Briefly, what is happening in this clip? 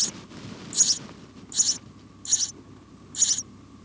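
House sparrows chirping at the nest.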